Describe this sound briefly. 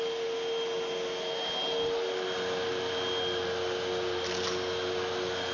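Hoover WindTunnel upright vacuum cleaner running with a steady motor whine.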